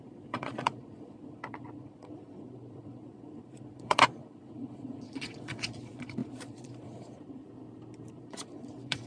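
Small handling noises on a craft desk: scattered light clicks and taps as twine and a pair of scissors are picked up and set down, the loudest about three and a half seconds in, over a low steady hum.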